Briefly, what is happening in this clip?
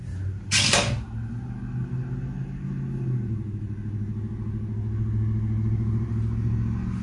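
Diesel locomotive engines of an approaching CSX freight train, a steady low drone that grows louder.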